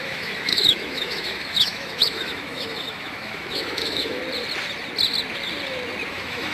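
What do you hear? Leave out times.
A large flock of feral pigeons cooing and flapping their wings as they feed.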